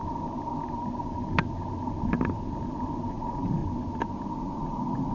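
Car driving, heard from inside the cabin through a dash-mounted action camera's microphone: a loud, steady rumble of road and engine noise with a constant whine. A few sharp clicks come around one and a half seconds in and again around three and a half seconds in.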